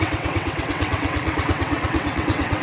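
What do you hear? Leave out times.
Concrete mixer's engine running steadily, with an even low chugging beat while it mixes the batch.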